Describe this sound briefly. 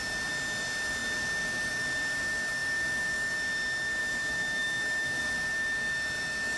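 F-16 jet turbofan engine running on a test stand: a steady loud rushing noise with a high whine.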